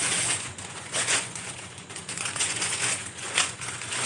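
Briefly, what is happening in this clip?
Rustling and crinkling as new clothes are pulled out of their wrapping, in uneven bursts with sharp crackles.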